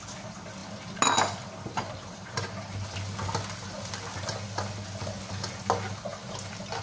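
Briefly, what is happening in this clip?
Sliced onions, garlic, curry leaves and dried chillies frying in hot oil in a wok: a steady sizzle scattered with small pops and crackles.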